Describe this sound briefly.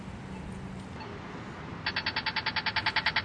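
Accessible pedestrian crossing signal at a street crosswalk.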